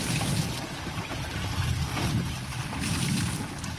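Single-cylinder diesel engine of a Kubota two-wheel walking tractor running steadily.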